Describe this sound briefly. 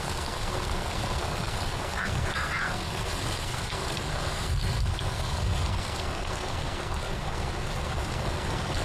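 Coconut-pulp fritter batter sizzling steadily in hot oil in a wok as spoonfuls are dropped in to deep-fry.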